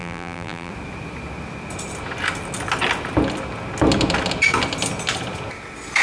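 A door lock being worked by hand, with metallic clicks and rattling, then one loud metal clank with a short ring near the end as the door or gate is unlatched.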